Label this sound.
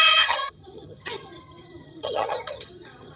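baby cry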